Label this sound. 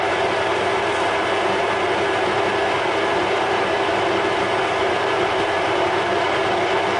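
lathe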